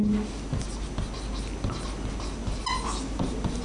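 Marker pen writing on a whiteboard: faint scratching strokes, with a brief high squeak from the marker about three seconds in.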